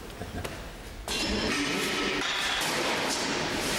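Knocks and glass clinks from a hand lever corker pressing corks into glass wine bottles, starting suddenly about a second in.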